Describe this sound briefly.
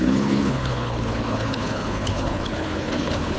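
Dirt bike engine running at low trail speed, its pitch rising and falling again and again as the throttle is opened and closed over rough ground.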